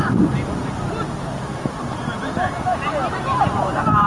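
Young players shouting and calling to each other across a football pitch, with short, high cries scattered and overlapping.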